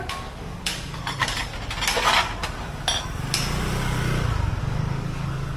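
A run of sharp knocks and clinks, densest about two seconds in, then a low steady hum from about halfway through.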